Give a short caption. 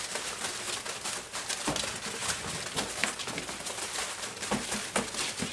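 Doberman puppies scrambling and playing in wood shavings, a constant rustling and scratching with small puppy vocal noises mixed in. A few sharper knocks stand out.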